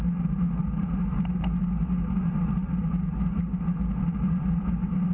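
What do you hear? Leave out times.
Steady wind rush and tyre noise of a road bicycle riding at speed, picked up by a camera mounted on the bike, with a constant low drone.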